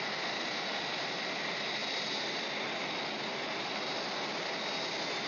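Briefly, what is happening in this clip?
Airbus A380's jet engines running at low thrust as it taxis.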